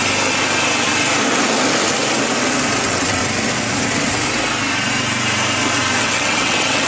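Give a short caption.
Small engine of a MARKO walk-behind tiller running steadily under load, driving a belt-driven snow blower attachment that clears and throws snow.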